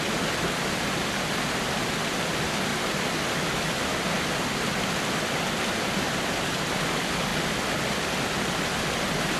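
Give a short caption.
Waterfall, water pouring over shale ledges in a steady, even rush.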